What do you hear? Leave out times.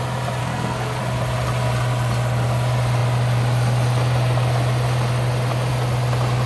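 Heavy diesel engine of earth-moving machinery running steadily.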